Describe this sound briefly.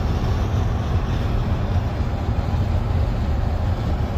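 Steady low rumble of road and engine noise inside a car's cabin while driving.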